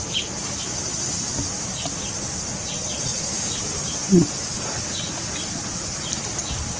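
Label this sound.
insects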